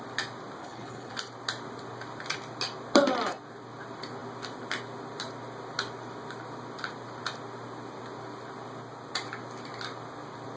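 Scattered light clicks of a small plastic action figure being handled, its jointed parts snapping as they are moved, with one louder, short pitched sound about three seconds in.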